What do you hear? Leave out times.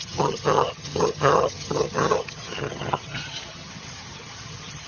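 A cylindrical stone roller rolled back and forth over a stone grinding slab, crushing wet chili paste.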